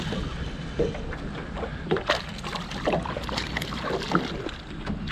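Water lapping and sloshing against a small aluminium fishing boat, with wind on the microphone and scattered small splashes and knocks.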